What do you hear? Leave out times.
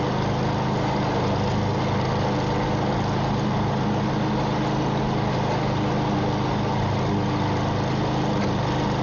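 Lawn mower engine running at a steady, unchanging speed.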